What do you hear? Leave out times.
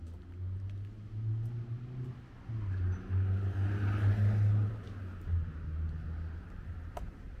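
A motor vehicle drives past close by and accelerates, its engine rising in pitch.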